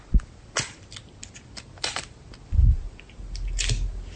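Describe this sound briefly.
A small plastic clay case being handled and opened: a string of sharp plastic clicks and taps.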